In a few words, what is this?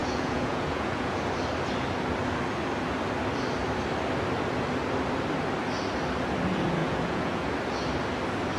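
bell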